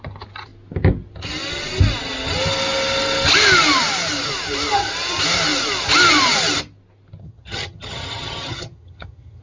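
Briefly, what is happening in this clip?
Makita cordless drill/driver driving a screw into a plastic flush-mount installation box. It runs in bursts.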